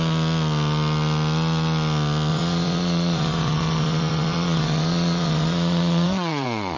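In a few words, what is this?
chainsaw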